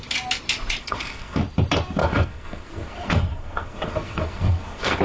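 A run of clicks and knocks from hands handling small hardware and tools during van build work, with one sharp knock a little over three seconds in.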